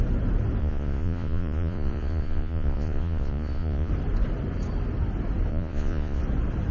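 Steady city street ambience: a continuous low rumble of road traffic.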